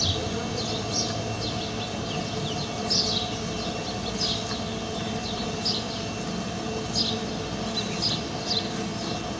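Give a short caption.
Hand milking a cow.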